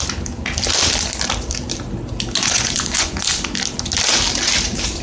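Clear plastic packaging of a squishy crinkling as it is handled, in short scattered bursts.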